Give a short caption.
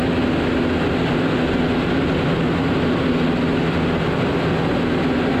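Cessna 152's four-cylinder Lycoming piston engine and propeller in cruise, a loud steady drone.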